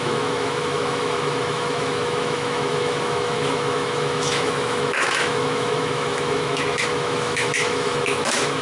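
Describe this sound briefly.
A steady mechanical hum with one constant tone.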